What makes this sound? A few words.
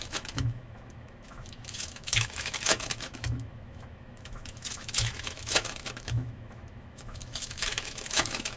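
card packaging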